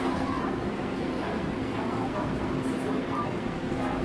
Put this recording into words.
In the station platform, Zoom H2n MS+XY